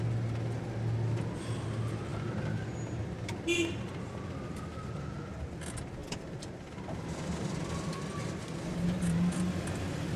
Santiago de Cuba, calle Enramada, riding in a Jeep
riding in a Jeep, driving down calle Enramada, one of the main shopping streets in Santiago
6 December 2003, ~17:00